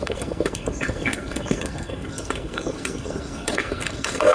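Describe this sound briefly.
Scattered clinks and knocks of a large aluminium cooking pot and its metal lid as fish is tipped in and the lid is set on, a few strikes ringing briefly.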